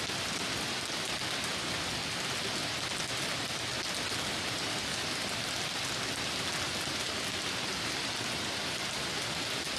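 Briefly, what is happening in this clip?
Steady rain from a passing thunderstorm, with many small, sharp drop ticks scattered through it.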